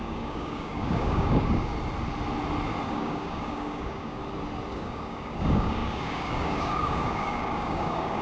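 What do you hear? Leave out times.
A train passing.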